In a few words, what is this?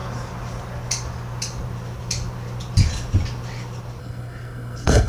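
knock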